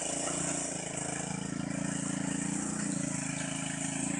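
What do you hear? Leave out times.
Riding lawn mower's engine running steadily as it is driven through mud.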